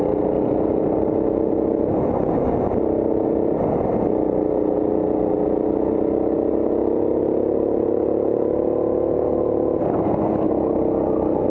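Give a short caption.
Go-kart engine heard on board the kart, running hard under throttle, its pitch dropping and climbing again several times as the kart slows into corners and accelerates out. A few short bursts of noise break over the engine.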